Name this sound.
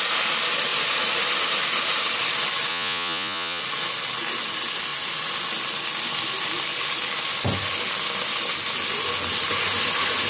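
frying food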